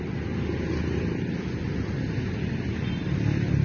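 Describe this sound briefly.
Steady background road-traffic noise that swells a few times as vehicles pass.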